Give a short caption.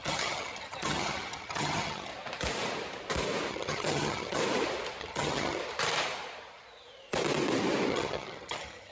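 Aerial fireworks going off overhead in quick succession.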